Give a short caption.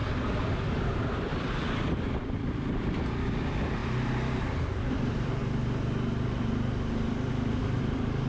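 Bajaj Dominar 400's single-cylinder engine running steadily while the motorcycle is ridden.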